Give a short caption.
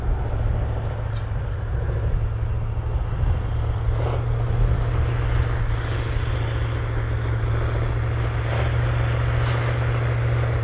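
Big articulated four-wheel-drive farm tractor's diesel engine running steadily with a deep, even drone.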